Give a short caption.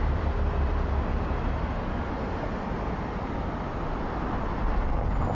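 Street traffic.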